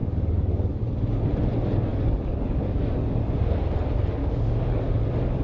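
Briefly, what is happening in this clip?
Motorcycle engine running steadily on a rough gravel track, with wind noise on the helmet-mounted microphone.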